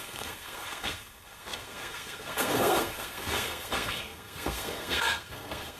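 Handling noises from a person moving things about: scattered clunks and rustling, with a longer rustle about two and a half seconds in and a sharp click about five seconds in.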